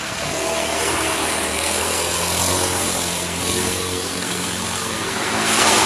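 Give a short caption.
A motor engine drawing near from out of sight.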